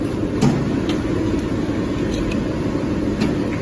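Rotary disc toothbrush blister packaging machine running with a steady low hum as its table turns, a sharp click a little over half a second in and a few lighter clicks after.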